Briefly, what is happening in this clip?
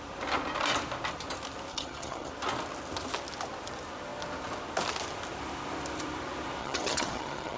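Tigercat 234B knuckleboom log loader's diesel engine running steadily, with several sharp knocks and clatters of logs as the grapple grabs and moves them.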